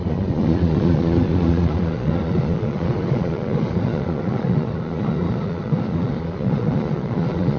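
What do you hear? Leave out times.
Amtrak passenger train rolling past at speed: wheels clicking over the rails and cars rumbling.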